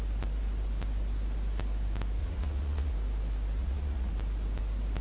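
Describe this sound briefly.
Steady low electrical hum with faint background hiss from the recording, broken by several faint, irregularly spaced clicks.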